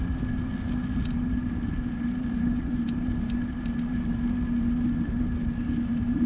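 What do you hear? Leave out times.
Wind rushing over a GoPro's microphone on a bicycle coasting fast downhill: a loud, steady rumble.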